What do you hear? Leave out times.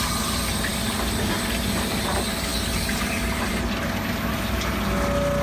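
Star SR-32J CNC sliding head lathe cutting under a heavy flood of cutting oil, the oil gushing and splashing steadily over the tooling.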